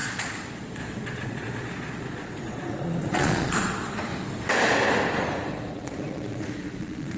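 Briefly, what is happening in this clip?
uPVC sliding door sashes being slid along their track.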